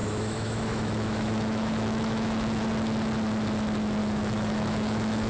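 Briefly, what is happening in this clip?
Webra Speed 55 two-stroke glow engine in a model biplane running under power, heard close up from on board, with propeller and air noise.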